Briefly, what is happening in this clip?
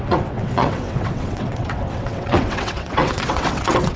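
Scattered knocks and rattles of cargo inside a box truck.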